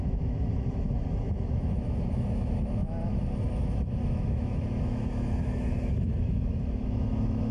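Honda Transalp V-twin motorcycle engine running at road speed, under steady wind rush on the microphone. A steady engine tone stands out from about four and a half seconds in.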